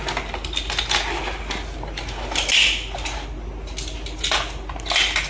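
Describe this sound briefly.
Small plastic toy cars clicking and clattering on a plastic zigzag ramp track as they are set on it and rattle down from level to level.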